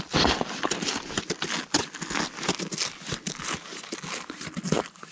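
Irregular crunching and scraping on snow and ice, with a sharp knock about half a second in.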